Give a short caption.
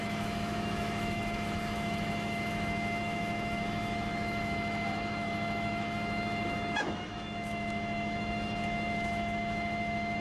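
A tracked multiple rocket launcher's engine running steadily, with a constant whine over it, while a rocket pod is hoisted onto the vehicle.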